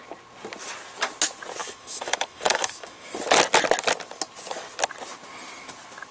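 Handling noise from a hand-held camera being picked up and moved: scattered knocks, clicks and cloth rubbing against the microphone, loudest in a cluster of knocks about three to three and a half seconds in.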